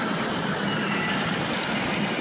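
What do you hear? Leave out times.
Steady rushing outdoor noise from a plaza fountain's spray mixed with passing city street traffic.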